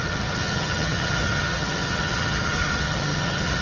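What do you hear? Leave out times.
Steady machine hum and hiss with a faint constant high whine, unchanging throughout.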